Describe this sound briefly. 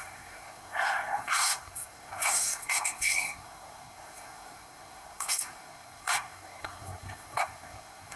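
A metal spoon scraping and clinking against a plate of fried flat rice noodles as someone eats, in scattered short strokes.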